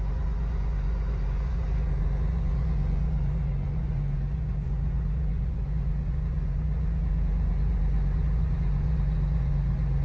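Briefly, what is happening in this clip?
Scania 112's straight-six diesel heard from inside the cab, running steadily at low speed with the truck empty.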